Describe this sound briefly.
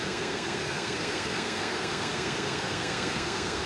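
Water rushing over a river weir.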